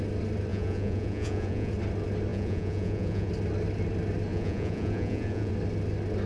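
Pillar drill running with a steady low motor hum while its bit is fed down into a metal tube.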